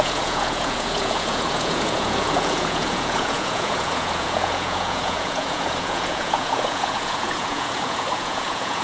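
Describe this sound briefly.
Mountain stream rushing steadily over rocks.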